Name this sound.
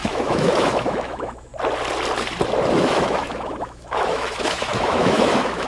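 clay slurry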